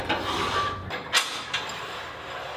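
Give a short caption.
MIG welder tacking steel hinge plates to a pipe.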